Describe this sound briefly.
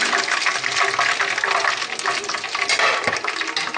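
Hot oil sizzling and crackling in a deep frying pan as batches of masala-coated chicken are lifted out with a wire skimmer, the sizzle easing as the pan empties.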